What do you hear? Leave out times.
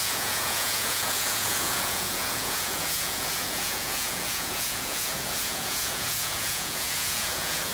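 High-pressure washer wand blasting water onto a convertible's soft top: a steady, loud hiss of the spray jet.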